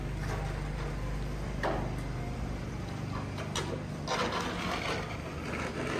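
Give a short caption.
Snow shovel scraping slush off wet pavement in short, irregular strokes.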